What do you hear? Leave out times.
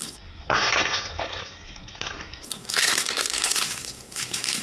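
Hands squeezing, pressing and kneading slime and foam beads, making irregular crackling, crunchy pops and sticky clicks.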